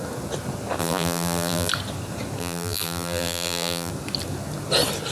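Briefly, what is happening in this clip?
Close mouth sounds of a person eating fish-head curry and rice by hand: chewing, wet lip smacks and clicks as meat is sucked off the bones, at an irregular pace.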